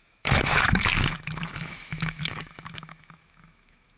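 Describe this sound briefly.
A wave made in a circular test tank breaking over a floating model.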